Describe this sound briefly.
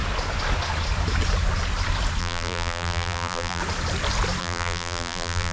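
Small waves lapping at a stony lake shore.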